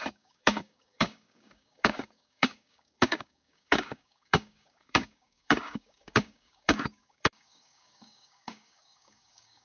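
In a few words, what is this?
chopping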